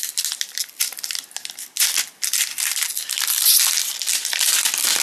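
Foil wrapper of a Sorcery: Contested Realm trading-card booster pack crinkling as it is torn open and peeled apart by hand, loudest about three and a half seconds in.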